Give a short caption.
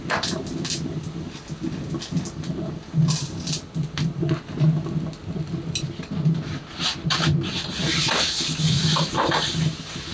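Wooden chopsticks clicking and tapping against a small iron frying pan and a steel wire rack as pan-fried tofu is lifted out, with oil sizzling in the pan.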